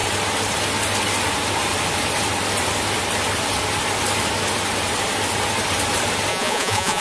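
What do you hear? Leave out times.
Steady, even rain-like hiss with no breaks or distinct events.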